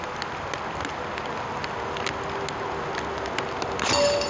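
Hatsan Flash .22 PCP air rifle firing once, about four seconds in: a single sharp crack, muffled by its integral moderator, with a brief ring after it.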